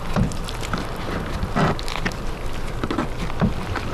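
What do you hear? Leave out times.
Hands folding and rolling a whole-wheat tortilla wrap on a plastic cutting board: a scattering of soft rustles and light taps.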